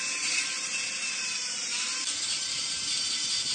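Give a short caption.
Electric angle grinder grinding the inside of a cast-iron tractor differential housing. Its motor whine rises and falls as the disc bites into the metal.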